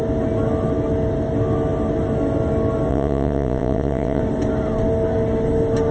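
Road sweeper running as it drives: a steady low rumble with a constant whine of two even tones, unchanging throughout.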